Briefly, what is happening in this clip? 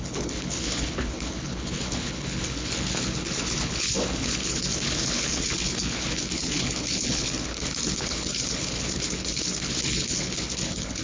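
An egg omelette frying in hot oil in a nonstick pan, with a steady sizzle and crackle that swells and fades.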